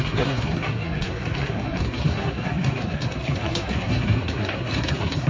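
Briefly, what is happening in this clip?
Heavy rain and hail falling on a wooden deck: a steady rush of rain with many sharp clicks of hailstones striking the boards and railing.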